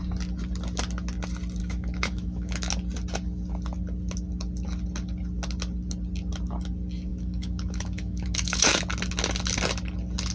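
Foil wrapper of a Pokémon trading-card booster pack being worked at with small crinkles and clicks, then torn open in a loud burst of crinkling and tearing about eight and a half seconds in. A steady low electrical hum runs underneath.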